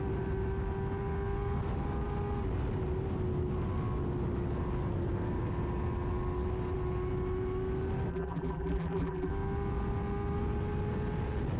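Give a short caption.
Race car engine running hard at high revs, heard from inside the cockpit.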